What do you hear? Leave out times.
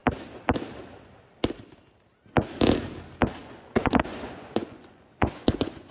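Consumer fireworks bursting in the air.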